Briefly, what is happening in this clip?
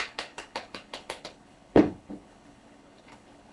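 A small bottle of hobby paint shaken hard by hand to remix paint that has started to separate.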